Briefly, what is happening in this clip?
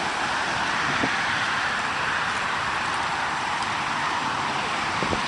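Steady road-traffic noise from highway cars and trucks.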